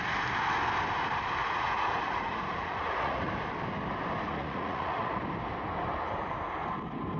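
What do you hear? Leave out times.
Boeing 777 freighter's jet engines during its landing and rollout.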